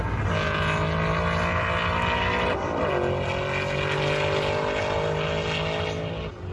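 Drag-racing street cars accelerating hard at full throttle, the engine note climbing with two brief dips at gear changes, about a half and about two and a half seconds in. The sound falls away about six and a half seconds in.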